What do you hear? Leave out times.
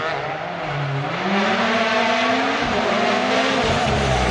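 Rally1 cars (Toyota GR Yaris and Ford Puma) with turbocharged four-cylinder engines accelerating hard out of corners, one after another. The engine note climbs and drops back again and again as the drivers shift up through the gears.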